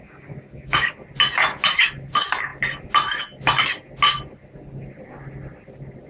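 A spoon clinking and scraping against a ceramic bowl as sweetcorn is pushed out of it into a glass salad bowl. There are about a dozen quick, irregular clinks, and they stop a little after four seconds in.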